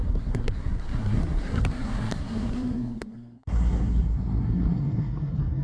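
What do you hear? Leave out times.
A full-size SUV's engine running as it drives up a gravel road, with sharp clicks of stones under the tyres.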